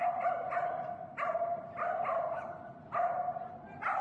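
Icelandic sheepdog barking repeatedly while running, about eight sharp, high barks coming in quick bunches of two or three.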